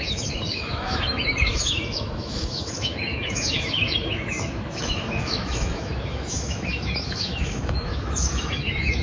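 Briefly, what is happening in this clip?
Many birds chirping and calling at once, faint: a dense, overlapping stream of short high calls.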